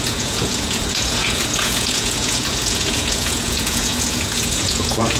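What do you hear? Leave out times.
Sardines sizzling in a hot frying pan, a steady hiss, with a metal utensil clicking and scraping against the pan a few times as the fish are lifted out.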